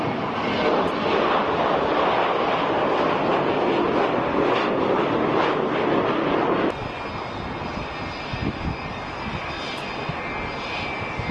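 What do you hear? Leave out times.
MD-80-series jetliner climbing out after takeoff, a steady jet roar.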